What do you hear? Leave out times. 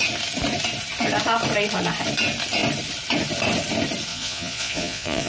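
Chopped onions, curry leaves and green chillies sizzling in hot oil in an aluminium pot while a steel ladle stirs and scrapes against the pot.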